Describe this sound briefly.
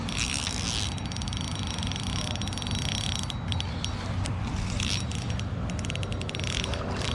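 Spinning reel being cranked in short spells, its gears whirring and ticking, over a steady low wind rumble on the microphone.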